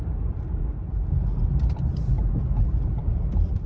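Car cabin noise while driving: a steady low rumble of engine and tyres from inside the car, with a few faint knocks around the middle.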